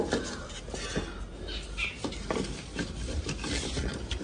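A splintered wooden block scraping and knocking against a Swaraj 744 XT tractor's front axle as it is worked into place by hand, a makeshift wedge to carry the tractor on its punctured front tyre. A low thump comes near the end.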